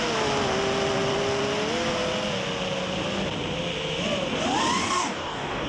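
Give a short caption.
FPV quadcopter's four BrotherHobby Returner 2207 2700kv brushless motors and propellers whining, heard from the onboard camera.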